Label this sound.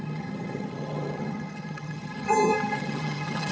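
car horn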